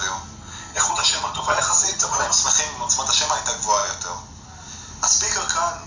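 A man talking, played back from a recorded video clip through the Samsung Omnia 7 smartphone's small built-in loudspeaker.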